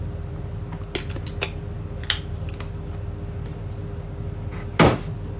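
A few light clicks, then one much louder sharp click or tap about four and a half seconds in, over a faint steady hum.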